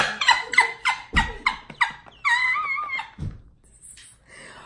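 A woman laughing: a quick run of bursts for about three seconds, followed by a held high note and another falling laugh-like sound near the end.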